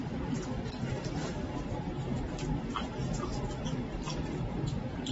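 Dachshund chewing and tearing at a whole raw duck carcass: scattered short wet clicks and smacks, irregular, over a low steady hum.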